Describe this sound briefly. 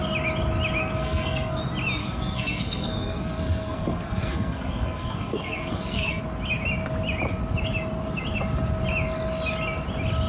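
A bird singing repeated short chirping phrases over a steady distant hum, with wind rumbling on the microphone.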